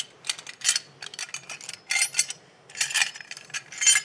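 Steel satellite-dish mounting bracket, U-bolts and nuts clinking and rattling as they are handled, in short metallic bursts roughly once a second.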